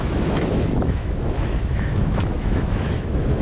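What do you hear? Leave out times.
Rushing wind on the microphone and skis hissing through deep powder snow during a fast downhill run. It is steady and loud for most of the run.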